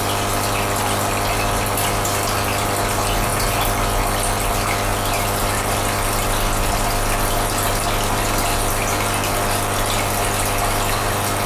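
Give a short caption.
Aquarium pump humming steadily, with water running and bubbling in the tank.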